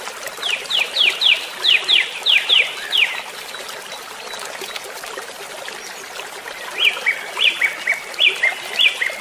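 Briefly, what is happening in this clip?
Animal calls.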